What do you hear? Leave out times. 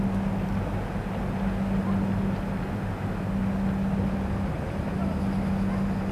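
Boat engine running steadily, a constant low hum, under a haze of wind noise.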